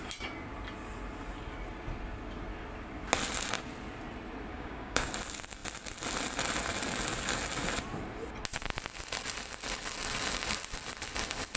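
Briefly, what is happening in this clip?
Stick arc welding on a steel tube frame with an inverter welder.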